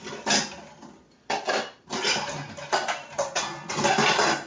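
Kitchenware being handled: dishes and metal pots clinking and clattering, a couple of short knocks early on, then a longer run of rattling and scraping in the second half.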